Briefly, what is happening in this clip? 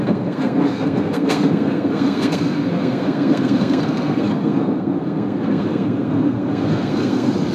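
San Francisco cable car in motion: a loud, steady rumble and whir of the car running on its rails and the cable moving in the street slot beneath, broken by a few sharp clanks.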